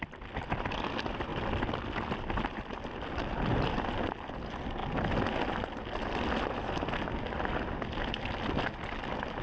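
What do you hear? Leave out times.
Mountain bike descending a dirt and dry-leaf trail at speed, with wind buffeting the action camera's microphone and the tyres rushing over the ground. Frequent short knocks and rattles come from the bike bouncing over stones and roots.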